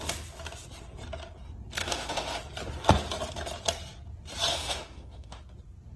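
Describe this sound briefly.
DVD box set packaging being handled: a cardboard slipcase slid off and a fold-out disc tray opened, giving scattered rustles, scrapes and light clicks of card and plastic.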